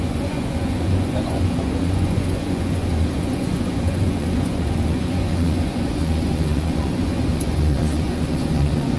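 Steady low rumble and engine hum inside the cockpit of a Boeing 737-800 rolling along the runway after landing, its CFM56 engines near idle. A few faint clicks near the end.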